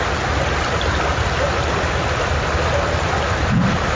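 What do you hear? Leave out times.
Shallow river water babbling steadily over twigs and debris along the bank.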